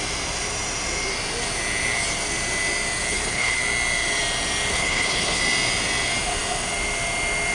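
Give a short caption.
Sole washing-machine induction motor running fast on a steady whine, wired with its run capacitor on the correct pin combination.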